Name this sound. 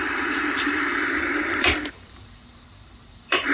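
television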